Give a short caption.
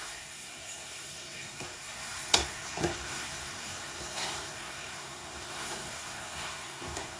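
Raw chicken pieces sizzling in hot onion-tomato masala in a steel kadhai, a steady sizzle, while a steel spoon stirs them, clinking and scraping against the pan now and then.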